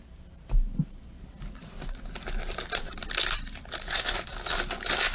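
Foil wrapper of a basketball trading-card pack being torn open and crinkled, a dense crackling rustle from about one and a half seconds in with a sharp tear in the middle. A light thump comes about half a second in.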